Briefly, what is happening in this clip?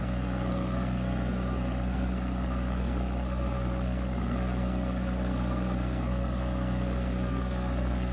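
Heavy diesel road-paving machinery running steadily with a deep engine hum, and a backup alarm beeping repeatedly over it.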